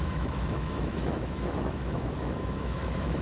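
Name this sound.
locomotive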